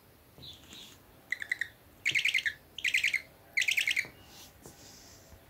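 A week-old Eurasian eagle-owl chick calling: four short bursts of rapid, high chittering, each about half a second long, starting a little under one and a half seconds in.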